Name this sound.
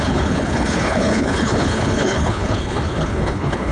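passenger train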